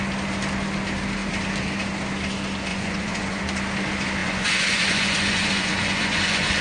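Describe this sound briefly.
Kärcher roll-over gantry car wash running, with a steady machine hum.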